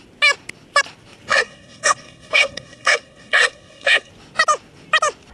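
A small dog barking repeatedly in sharp, high-pitched yaps, about two a second, eleven in all.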